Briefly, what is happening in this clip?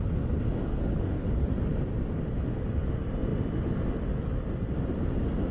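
Wind rushing over the microphone with a 1985 Honda Elite 150's single-cylinder engine running steadily underneath as the scooter cruises at about 25 mph. The engine pulls cleanly, not bogging.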